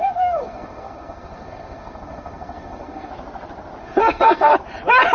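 People laughing: two bursts of quick, rhythmic ha-ha pulses in the last two seconds, the second burst louder and longer. Near the start there is a single short rising-and-falling vocal whoop.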